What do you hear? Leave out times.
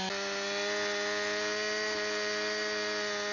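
Small two-stroke gas chainsaw running.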